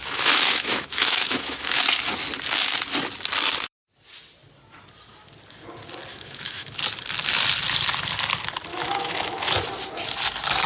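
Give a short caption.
Hands squeezing foam-bead (floam) slime.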